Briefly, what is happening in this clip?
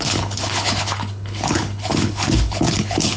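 Raw potatoes, corn pieces, sausage and shrimp tumbling and knocking against a wooden bowl as they are tossed and mixed by hand: an irregular clatter of soft knocks, with a low steady hum underneath.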